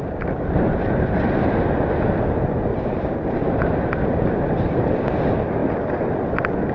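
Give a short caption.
A rider sliding downhill through tracked powder snow: a rushing hiss of snow under the feet mixed with wind buffeting the camera microphone.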